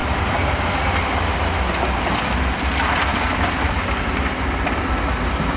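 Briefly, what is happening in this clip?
Heavy diesel engines running steadily as a dump truck tips its load of rock and a crawler bulldozer works nearby.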